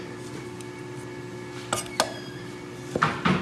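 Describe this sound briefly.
Chinese cleaver cutting a tomato on a thick wooden chopping board. The blade knocks on the board a few times singly.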